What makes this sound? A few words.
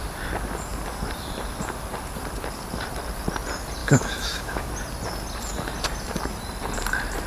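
footsteps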